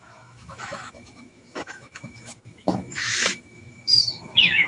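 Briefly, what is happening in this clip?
Graphite pencil strokes scratching across drawing paper, a few short passes.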